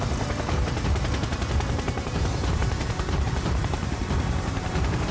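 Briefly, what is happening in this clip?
Helicopter flying, its rotor blades chopping in a fast, even beat over engine noise, loud and continuous.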